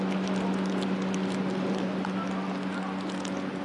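Baseball practice-field ambience: a steady low hum with scattered faint taps and clicks, and one sharp knock a little past halfway through.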